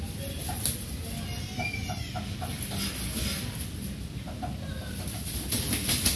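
Young Serama bantam rooster clucking in short, soft notes, with a brief flurry of wing-flapping near the end.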